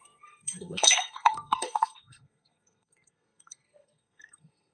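A sharp click at the start, then a short animal call of several pitched notes about a second in, after which it falls quiet.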